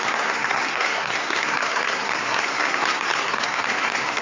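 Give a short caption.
Large audience applauding in a long, dense standing ovation.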